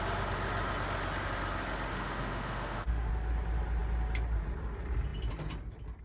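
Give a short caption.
Peterbilt 359's big-rig diesel engine running just after a cold start.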